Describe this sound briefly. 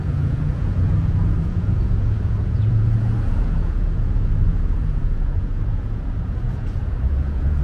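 Road traffic on a town street.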